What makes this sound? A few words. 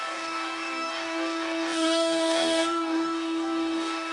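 trim router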